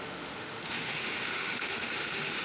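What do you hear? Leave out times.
Food processor motor running as it blends avocados with water into a wet mash.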